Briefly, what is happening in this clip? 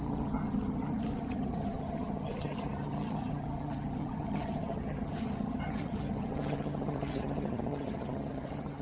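Busy park ambience: a steady low city-traffic rumble under indistinct voices of passers-by.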